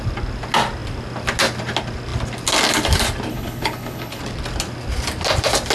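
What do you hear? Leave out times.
A small cardboard box being opened by hand.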